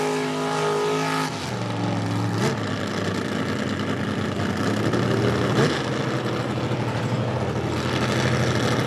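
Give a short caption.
Mini rod pulling tractor's engine at full throttle, pulling the sled.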